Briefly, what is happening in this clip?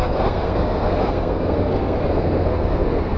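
Heavy wind rushing over the microphone of a riding motorcycle, with the Suzuki Bandit 1250's inline-four engine making a steady low drone underneath.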